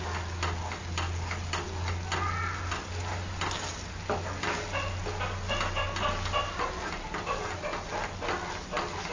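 Wooden spatula stirring thick ash gourd halwa in a black pan, with a steady sizzle of ghee and frequent small scraping clicks against the pan. The halwa is at its finished consistency, a thick mass that comes away from the pan without sticking.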